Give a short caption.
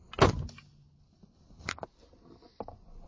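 Knocks, scrapes and rustling of a cell phone being picked up and moved by hand.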